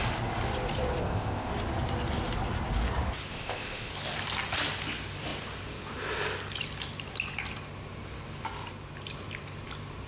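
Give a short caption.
Lettuce leaves rustling and snapping as they are picked by hand, over a low steady rumble.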